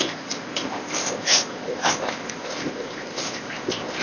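Eating sounds by hand: chewing and lip-smacking, with fingers mixing rice on plates, heard as a string of short wet clicks and smacks, the strongest about one and two seconds in.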